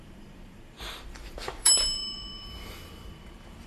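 A single bright bell-like ding about two seconds in that rings on and fades over about two seconds, preceded by a couple of short soft rustling noises.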